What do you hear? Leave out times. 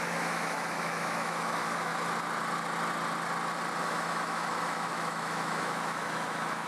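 Portable generator's small gasoline engine running steadily, fed on gasoline vapor drawn through its carburetor.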